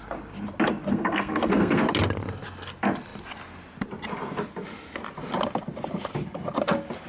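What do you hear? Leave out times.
Hands working the door wiring connector and its rubber harness boot in a VW Golf 5 door jamb: irregular plastic clicks, knocks and rubbing of rubber and plastic.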